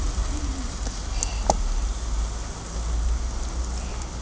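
Water poured from a plastic bottle onto hot charcoal in a clay pot, hissing steadily as the embers are doused, over a low rumble. Two short clicks come about one and a half seconds in.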